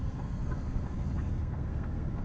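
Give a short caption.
Scania R520's V8 diesel engine running under way, heard inside the truck cab as a steady low rumble.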